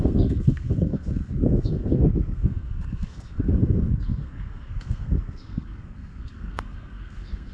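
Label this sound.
wind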